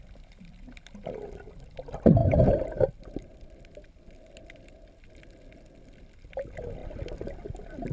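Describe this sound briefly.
Muffled underwater sloshing and gurgling around a GoPro held under water, coming in irregular swells with a few sharp clicks, heard through the camera's waterproof housing.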